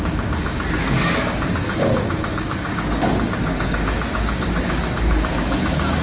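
Road traffic of trucks and cars: a steady engine rumble with a fast, even ticking running through it, and one short sharp knock about three seconds in.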